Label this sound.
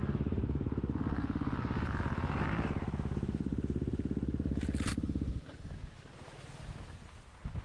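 dirt bike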